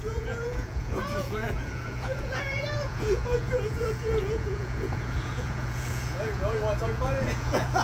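A narrow-gauge train running: a steady low hum and rumble from the locomotive and the cars rolling on the track, with people talking in the background.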